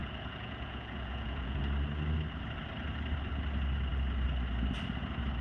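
Fire engine's diesel engine idling, a steady low rumble, with a short sharp click about four and a half seconds in.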